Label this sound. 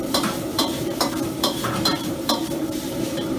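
wok stir-frying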